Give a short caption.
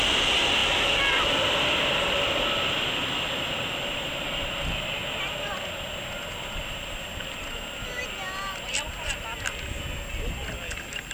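A twin-engine Airbus A320-family jet airliner on landing approach passes low overhead.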